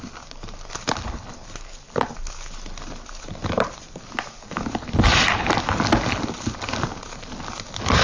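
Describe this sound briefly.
Lumps of purple reformed gym chalk being crushed and crumbled between the fingers, the pieces and powder falling back onto the pile.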